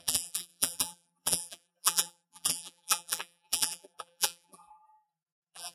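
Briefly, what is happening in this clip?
Ratchet strap being tightened: the handle is cranked.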